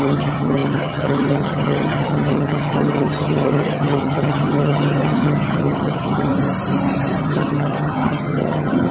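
Kitchen towel paper production line running: steady machine noise with a thin, high-pitched whine that fades near the end, and a few light clicks.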